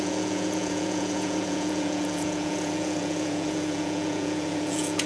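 Small 220–240 V mains axial cooling fan running with a steady electric hum, its ball bearing freshly oiled through the hub after it had been too dry to let the fan spin up. A faint click about four and a half seconds in.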